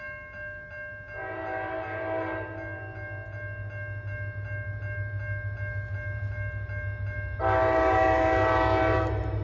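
Nathan K5LA five-chime air horn, unrestricted, on an NJ Transit GP40PH-2B diesel locomotive, sounding two long blasts for a grade crossing: one about one and a half seconds in and a longer, louder one near the end. Under it the locomotive's diesel rumble grows steadily as the train approaches.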